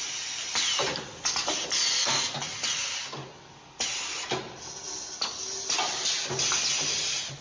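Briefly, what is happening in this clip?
Paper cake-box forming machine running.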